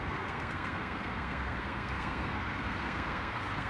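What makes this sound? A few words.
ambient noise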